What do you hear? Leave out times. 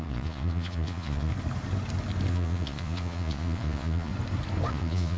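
Riding noise picked up on a bicycle-mounted action camera: a steady low rumble of wind and tyres on the road, with scattered small clicks and rattles.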